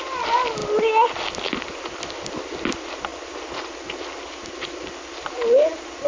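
A dog whining once, a wavering call lasting under a second, near the start, with scattered sharp clicks around it.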